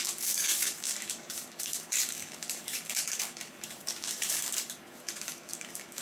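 Foil wrapper of a Magic: The Gathering draft booster pack being handled and torn open: a run of crinkles and crackles, the sharpest about one and a half seconds in.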